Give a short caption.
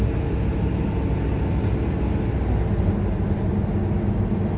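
Scania K230UB single-deck bus's rear-mounted five-cylinder diesel engine and drivetrain running steadily at road speed, heard from inside the passenger cabin along with tyre and road noise.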